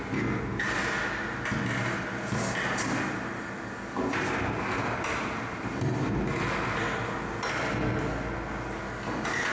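Experimental sound-art piece: irregular knocks and thuds, roughly one a second, each fading off in a reverberant tail, over a steady low hum.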